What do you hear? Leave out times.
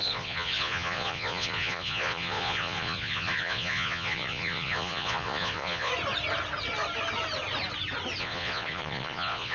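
A large flock of chickens clucking continuously as they crowd around scattered feed, many birds calling over one another.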